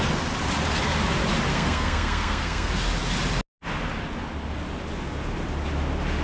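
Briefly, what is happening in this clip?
Heavy rain pouring onto a street and pavement: a steady, loud hiss with a low rumble underneath.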